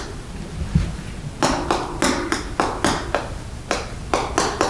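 Chalk writing on a blackboard: a quick series of sharp taps and short clicks as characters are written, about three or four a second, starting about one and a half seconds in.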